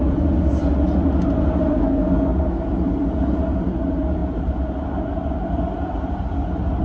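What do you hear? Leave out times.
Tram running along its rails.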